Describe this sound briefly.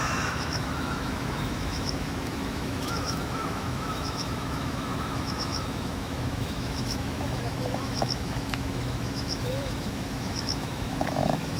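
Outdoor ambience of a steady low hum with small birds chirping.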